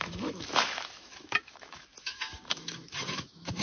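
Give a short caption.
A short-handled hand digging tool scraping and stabbing into dry soil, digging out a burrow in repeated, irregular strokes.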